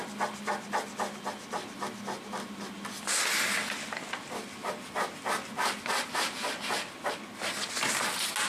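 Ballpoint pen drawing on pattern paper, a run of short scratching strokes. There is a louder, longer scrape about three seconds in and a sharp tap near the end.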